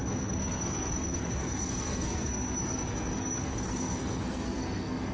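Suburban electric train (elektrichka) heard from inside the carriage, a steady running noise with a thin, steady high whine as it moves slowly along a station platform.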